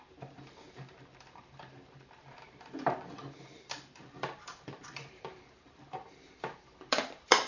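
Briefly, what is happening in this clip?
Small flat screwdriver and fingers working at the black plastic housing of a De'Longhi Special.T machine to push out its rubber button: scattered light clicks, taps and scrapes of plastic.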